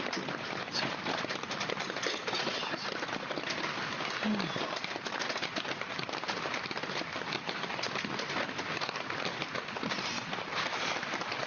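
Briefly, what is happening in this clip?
Heavy rain falling steadily, a dense, even patter of drops.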